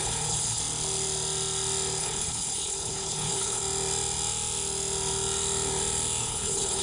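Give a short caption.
2006 Subaru Outback rear wiper motor and gear drive running on bench power after being repaired and lubricated: a steady electric motor whir with a held tone.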